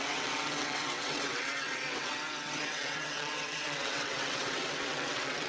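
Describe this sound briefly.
A pack of 270 micro sprint cars racing on a dirt oval, their single-cylinder motorcycle engines running hard at high revs together, the pitch rising and falling as the cars go around the track.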